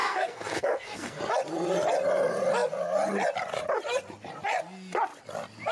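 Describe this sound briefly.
Adult Rottweiler barking and growling in long runs.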